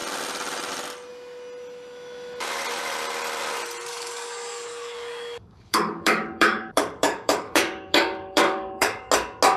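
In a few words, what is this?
hammer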